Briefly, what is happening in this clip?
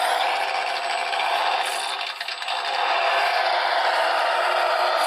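PRC QX-4 1/18 mini rock crawler's small N20 brushed motor and gears whirring as it crawls over foam rock terrain, with tyres scraping and the little chassis rattling.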